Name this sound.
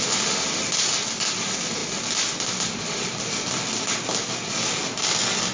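welder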